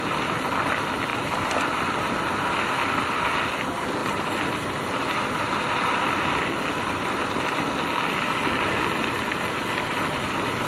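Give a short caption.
Mountain bike rolling along a gravel forest trail.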